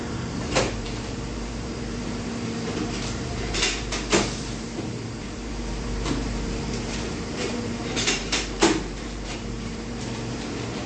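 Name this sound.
steam sterilizer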